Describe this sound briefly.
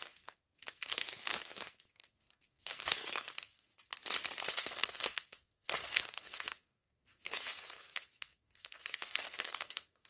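Small plastic bags of round diamond-painting drills crinkling as they are handled one after another.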